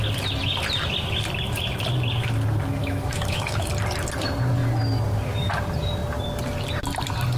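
Water splashing and dripping in a steel bowl as a hand stirs and lifts wet chopped banana-stem pieces, with small scattered clicks and splashes.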